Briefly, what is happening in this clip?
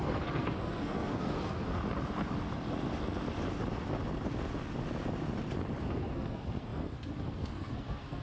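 Motorcycle engine running at a steady cruising speed on a gravel road, with wind rushing over the microphone.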